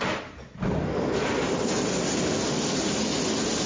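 A brief knock near the start, then a shower starts running about a second in, its water spraying with a steady hiss.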